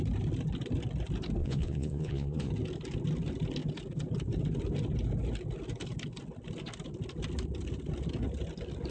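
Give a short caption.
Car running, heard from inside the cabin: a steady low rumble that swells and fades.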